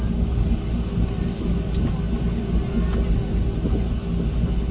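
Jet airliner cabin noise while taxiing: a steady low rumble of engines and wheels heard from inside the cabin, with a constant hum over it.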